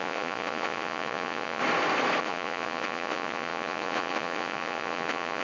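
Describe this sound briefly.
Tractor engine running while a hydraulic dump wagon tips chopped corn silage into a semi trailer.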